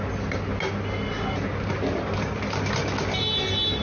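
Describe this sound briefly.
Black Usha sewing machine clicking slowly and irregularly as a few stitches are taken.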